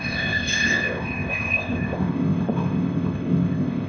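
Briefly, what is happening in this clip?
CSX mixed freight train rolling past at trackside: tank cars, covered hoppers and autoracks, with a steady rumble of steel wheels on rail.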